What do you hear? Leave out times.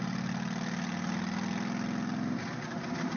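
Harley-Davidson Rocker C's Twin Cam 96B V-twin, fitted with an aftermarket air intake and curved chrome exhaust, running under load on a chassis dynamometer. It revs up and drops back several times.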